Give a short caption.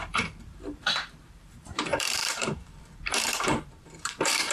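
Socket ratchet clicking in short bursts as it runs down the bolt of a homemade stud-bolt extractor.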